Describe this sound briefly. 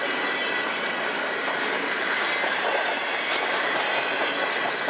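Freight train flatcars rolling past close by: steel wheels on rail with a steady high squeal and occasional clicks over rail joints.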